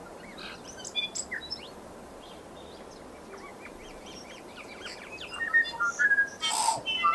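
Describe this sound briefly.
Tui singing: a few scattered high chirps.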